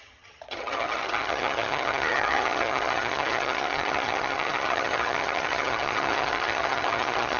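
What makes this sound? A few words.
sewing machine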